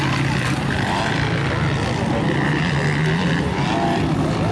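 Motocross bike engines running loud on the track, the pitch rising and falling as riders rev and shift, over a steady low drone.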